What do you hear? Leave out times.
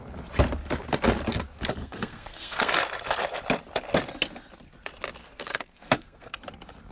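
Hands handling fishing tackle: a plastic lure box being opened and sorted, with lures and hardware clicking and clattering against plastic in clusters of sharp knocks and rustles.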